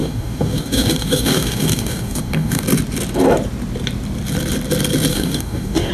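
Fingertips scratching and rubbing across the bristles of an antique hairbrush: faint, irregular crackly scratching.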